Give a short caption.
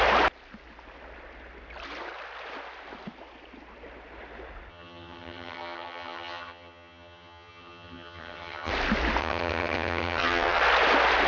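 Sea water: waves washing and surging in slow swells.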